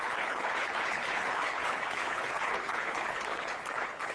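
Audience applauding at the end of a talk, a steady round of many hands clapping that thins out near the end.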